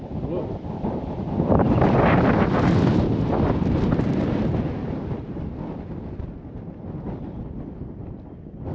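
A gust of wind buffeting the camera microphone. It swells to its loudest about one and a half seconds in, holds for a few seconds, then dies down to a lighter steady breeze.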